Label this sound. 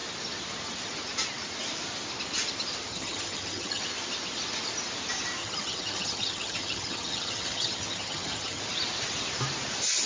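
bottle rocket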